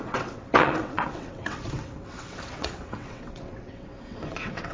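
A few sharp knocks and clatters, like objects being handled or set down, over quiet room noise; the loudest comes about three-quarters of a second in, with smaller ones scattered after.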